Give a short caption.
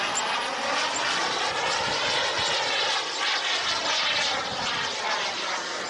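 Turbine-powered model jet (Top-RC Odyssey with a 14 kg-thrust JetCat turbine) flying past.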